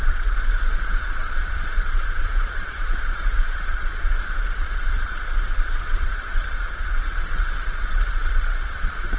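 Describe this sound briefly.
Fast, shallow river current rushing and gurgling steadily over rocks, with a constant low rumble underneath.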